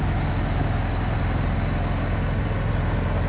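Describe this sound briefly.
FSO Polonez engine idling steadily, running again after a push-start.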